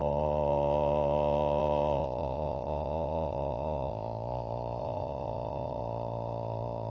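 A man's voice holding one long, very low "ah" note, with a grainy quality: the slow vibrations of a low note heard as rapid on-off pulsing. It steps down in loudness about two seconds in and again about four seconds in.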